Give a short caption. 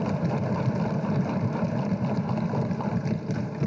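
Assembly members applauding by thumping their desks.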